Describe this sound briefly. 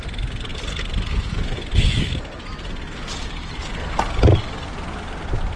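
Wind rumbling on a camera microphone during a bike ride, with a few sharp knocks from the bike or the camera mount.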